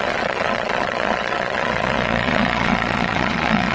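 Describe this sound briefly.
Peugeot HDi 16-valve turbodiesel engine idling steadily, first heard more quietly at the tailpipe.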